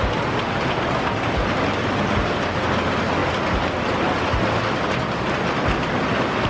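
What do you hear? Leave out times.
Heavy hail mixed with rain pelting paving and parked vehicles: a dense, steady hiss of countless small impacts, with occasional dull low thuds.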